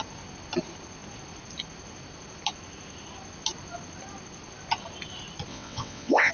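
A few faint, scattered clicks, and about six seconds in a short squeak that rises in pitch, followed at once by a brief higher one; the squeak is the loudest sound.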